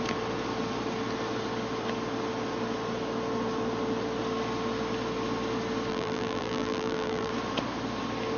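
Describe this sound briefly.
Steady fan-like room hum with a held tone, and a few faint clicks of trading cards being flipped through by hand.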